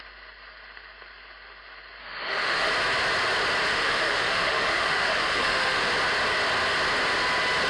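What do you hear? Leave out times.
Untuned radio static.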